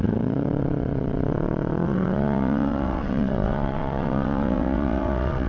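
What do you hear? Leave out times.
Kawasaki Ninja 400's parallel-twin engine through a Yoshimura R11 full exhaust system.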